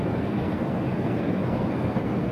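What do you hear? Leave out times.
Steady loud rumble of foundry machinery.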